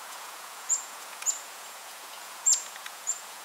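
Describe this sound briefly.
Woodpecker pecking at a suet block in a wire cage feeder.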